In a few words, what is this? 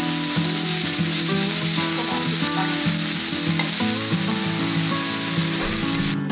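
frying food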